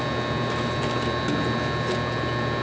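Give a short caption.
Steady mechanical hum with faint, thin high tones running under it.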